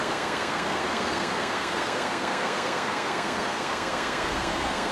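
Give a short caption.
Creek water pouring over a low weir, a steady, unbroken rushing.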